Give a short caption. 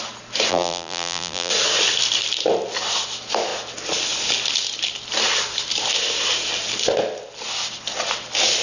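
Hand mixing a crumbly mass of crushed biscuits and peanuts with chocolate powder and condensed milk in a plastic bowl: dry crunching and rustling.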